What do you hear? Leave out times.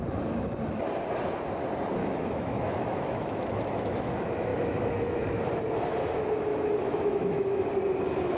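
Metro transfer train, subway cars towing a freight wagon and a withdrawn Em-501 car, running through an underground station: a continuous rumble of wheels on rail with a clatter of clicks over the joints, a motor whine that falls steadily in pitch, and thin high wheel squeal.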